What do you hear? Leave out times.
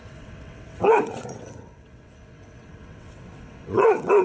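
Excited dog barking: one sharp bark.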